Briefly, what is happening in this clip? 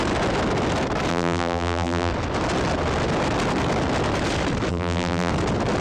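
Heavy wind rushing over the microphone on a fast-moving Suzuki motorcycle, with the engine running underneath, steady and loud throughout.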